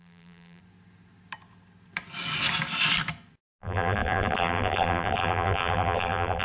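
Rotary telephone dial being wound round with a pencil: a second of rasping. It is then released and spins back under its governor for about three seconds, a steady whir with sharp clicks. The return is what sends the dialed digit's pulses to the step-by-step switching equipment.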